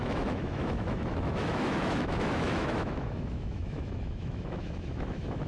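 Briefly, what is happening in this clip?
Wind buffeting the microphone of a camera on a moving motorbike, with the bike's running noise underneath.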